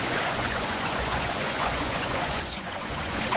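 Small creek's water running steadily, with a short flurry of splashing near the end.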